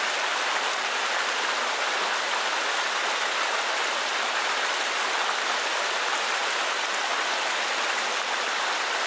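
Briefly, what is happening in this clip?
Small cascade on a forest stream, water spilling over a low rock ledge into a shallow pool.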